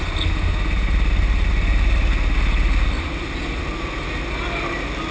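Sodi rental go-kart engine running as the kart drives a lap, heard from onboard as a low drone that is strongest during the first three seconds and then eases off somewhat.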